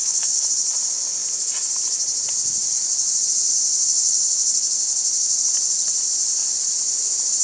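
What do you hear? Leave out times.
A dense, steady chorus of insects shrilling: one continuous high-pitched buzz with a fine pulsing texture, with a few faint knocks underneath.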